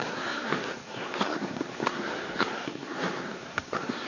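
Footsteps on a dirt forest trail, with a sharp click about every second and smaller scuffs between them.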